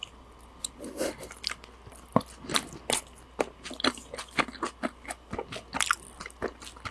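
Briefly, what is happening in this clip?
Close-miked chewing and biting of a raw-fish rice bowl (salmon and tuna sashimi over rice, with pickled ginger): wet mouth clicks, smacks and occasional crunches, irregular and without pause.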